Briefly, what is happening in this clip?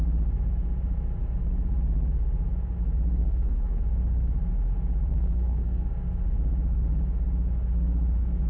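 High-speed ferry's engines running at cruising speed, heard inside the passenger cabin: a loud, steady low drone with a faint steady hum above it.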